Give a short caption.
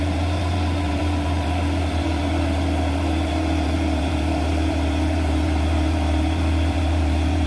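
Hino truck's diesel engine pulling uphill, a steady deep drone that grows louder as the truck approaches.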